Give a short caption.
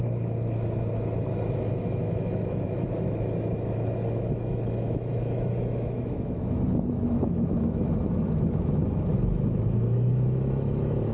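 Yamaha Xmax scooter engine running steadily at cruising speed, with wind noise on the microphone.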